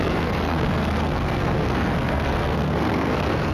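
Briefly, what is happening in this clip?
Electric motor and propeller of an EasyGlider radio-control motor glider running steadily under power, heard from an onboard camera together with loud wind rush over the microphone.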